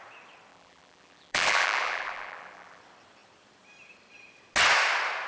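.22 rifle shots: two sharp reports about three seconds apart, each echoing and dying away over a second or two, with the fading echo of an earlier shot at the start.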